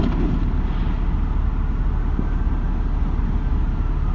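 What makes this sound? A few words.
fireworks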